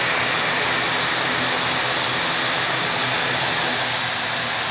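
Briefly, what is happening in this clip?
ATR 72-500 turboprop airliner taxiing, its two Pratt & Whitney PW127 engines running loud with a steady propeller hum under a turbine whine.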